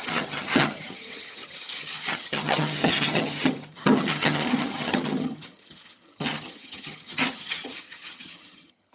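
Polystyrene foam packing inserts scraping and squeaking against a cardboard box as they are pulled out, with the box flaps and packing crackling and rustling. The sound stops abruptly about eight and a half seconds in.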